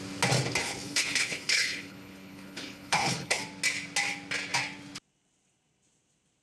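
Metal tongs clanking and scraping against a wok in quick, uneven strikes as fried noodles are scooped out, with a short metallic ring after some hits, over a steady low hum. The sound cuts off abruptly about four and a half seconds in.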